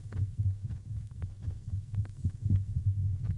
local guy shows old reel tape in the wind
old reel tape used for scaring birds away from strawberry patch
8 July, ~13:00